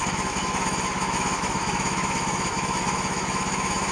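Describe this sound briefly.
Gasoline engine of a Woodland Mills portable bandsaw mill running steadily with the band blade sawing through a log, sawdust blowing out of the cut.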